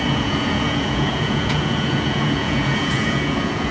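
TBH fume extraction unit of a laser cutter running steadily after the cut, a continuous fan hum with a faint whine, with two faint clicks about two and three seconds in.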